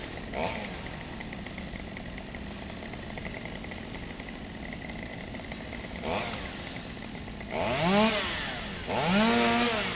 Lisbon, Alvalade, cutting trees
Primary_School, cutting_trees, chainsaw, plane
Lisbon, Portugal